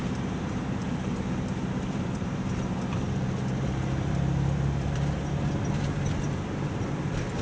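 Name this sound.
vehicle interior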